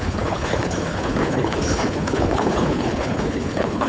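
Rain falling steadily in a thunderstorm, with many scattered, irregular sharp drop hits close by.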